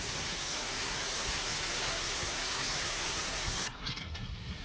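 Heavy rain pouring down, a dense steady hiss. About four seconds in it cuts off abruptly to a duller rush of wind and sea.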